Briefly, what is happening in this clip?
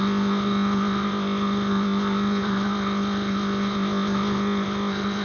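Motors and propellers of a 450-size quadcopter, recorded from its own onboard camera.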